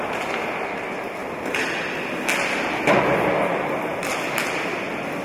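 Roller hockey play: several sharp clacks of sticks striking the hard ball, the loudest about three seconds in, over a steady murmur of spectators in the hall.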